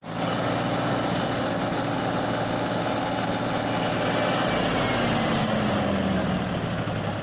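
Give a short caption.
Mahindra 275 DI tractor's three-cylinder diesel engine running while the tractor is stuck in mud with its front wheel sunk in water.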